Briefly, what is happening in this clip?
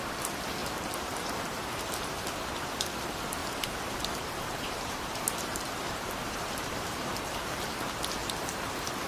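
Steady rain falling: an even hiss with many scattered sharp ticks of single drops.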